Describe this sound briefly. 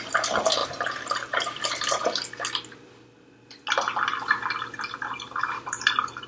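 Hydrogen peroxide poured from a small glass cup into a plastic soda bottle, splashing and trickling down the narrow neck.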